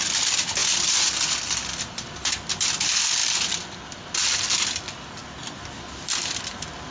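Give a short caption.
Aluminium foil crinkling and rustling, with light clicks and taps, as hands handle and sprinkle chopped vegetables over a fish laid on the foil.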